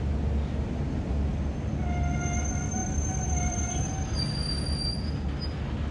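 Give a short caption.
Stainless-steel passenger carriages rolling slowly past with a steady low rumble.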